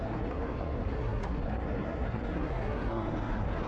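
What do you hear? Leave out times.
Steady outdoor city background noise, an even rush with no distinct events, with two faint ticks.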